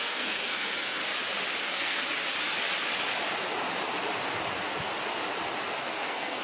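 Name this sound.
stream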